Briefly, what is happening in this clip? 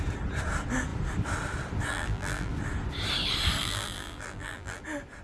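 Heavy breathing close to the microphone over low rumbling handling noise.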